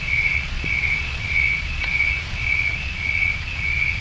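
A cricket chirping in an even rhythm, a little under two high chirps a second, over a faint low rumble.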